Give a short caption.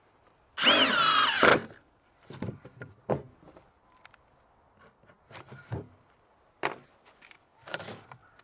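Cordless drill boring through stacked 2x4 lumber.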